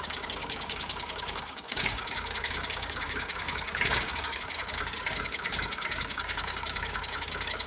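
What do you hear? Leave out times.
A few faint clicks.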